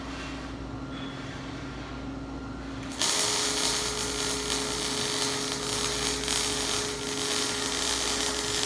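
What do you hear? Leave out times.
Wire-feed welder laying a bead on a steel axle housing.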